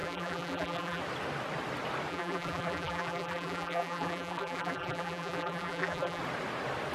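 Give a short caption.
River water flowing, a steady even rush.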